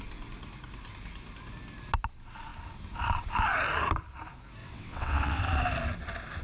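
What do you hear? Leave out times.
Rapids ride raft drifting on churning water, with water rushing and uneven wind rumble on the microphone.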